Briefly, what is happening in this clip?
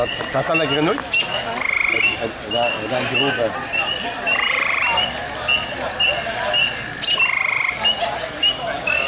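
Frogs calling.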